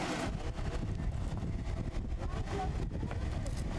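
A Fiat sedan rolling slowly over a rough dirt track with its engine running: a steady low sound, with a hiss that cuts off about half a second in.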